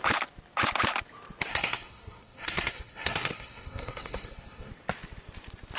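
Airsoft guns firing in short rapid bursts, about seven bursts of quick sharp shots spaced roughly half a second to a second apart.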